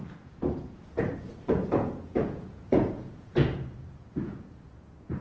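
Footsteps climbing a steep staircase, about ten firm treads a little under two a second, growing louder in the middle and fading near the end as the climber reaches the top.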